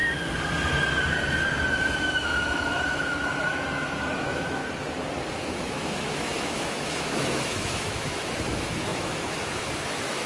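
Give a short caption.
Steady rush of water and low rumble from a round river-rapids raft ride moving through a tunnel.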